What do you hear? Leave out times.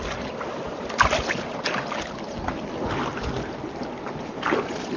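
Hands splashing and sloshing vegetables (carrots, tomatoes, radish) in shallow river water while washing them: about half a dozen separate splashes over a steady background hiss.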